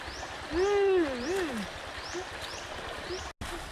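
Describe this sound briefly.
Rocky forest stream running steadily.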